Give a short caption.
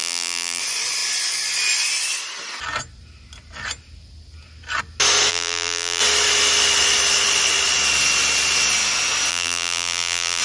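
Corded circular saw cutting through 2x6 lumber: after a quieter stretch of faint ticks and a few knocks.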